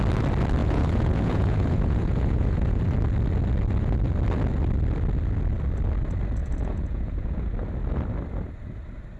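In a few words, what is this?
motorcycle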